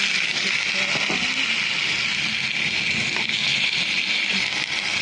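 Raw chicken pieces hitting hot oil in a steel wok with sautéed onion, garlic and ginger, setting off a loud, steady sizzle that starts all at once.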